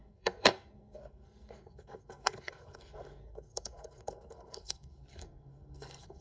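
Small paper stickers being handled and dropped into a clear plastic case: light rustling with scattered small clicks and taps, and a few sharper clicks, the loudest about half a second in.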